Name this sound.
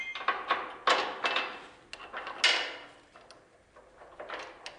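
nut and bolt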